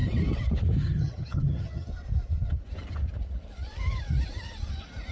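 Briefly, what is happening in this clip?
Wind buffeting the microphone in uneven, rumbling gusts.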